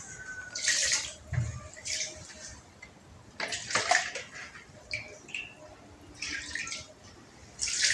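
Liquid poured from a hand-held cup into a small fish pond, splashing on the water surface in short bursts, about five times.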